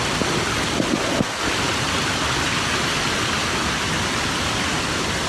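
Rushing stream of white water pouring over rocks below a small waterfall, a steady even rush. A few short sharp knocks sound about half a second in.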